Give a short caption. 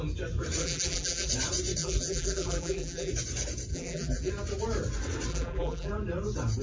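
Steady scratchy rubbing of fabric against the phone's microphone.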